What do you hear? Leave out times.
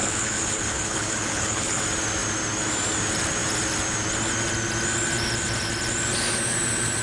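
Electric motor and propeller of a Multiplex Moviestar RC plane in flight, heard from its onboard camera: a steady hum with a high whine over rushing air noise. The pitch shifts slightly a few times as the throttle changes.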